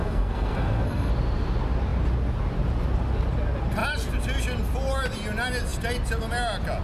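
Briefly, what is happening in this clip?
City traffic noise: a steady low rumble of road vehicles.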